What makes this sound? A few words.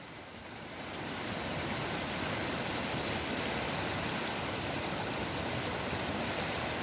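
waterfall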